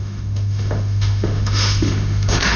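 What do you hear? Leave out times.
Scattered clicks, knocks and scrapes from tools and metal being handled on a workbench, over a steady low hum.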